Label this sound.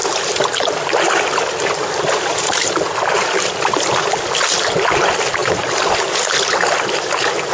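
kayak paddle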